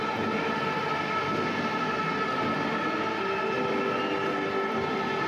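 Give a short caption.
Ice hockey arena crowd in uproar: a loud, steady din with several sustained horn-like tones held over it, angry fans protesting the referees.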